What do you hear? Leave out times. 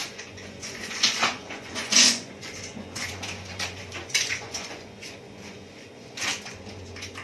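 Protective plastic film crackling as it is peeled and crumpled off a new cooking range, with scattered clinks and knocks of metal range parts being handled. A low steady hum runs underneath.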